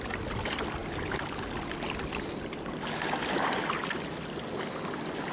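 A wire-mesh crayfish trap being handled and emptied of crayfish into a plastic bucket: a few scattered light clicks and rattles over a steady background of wind and water.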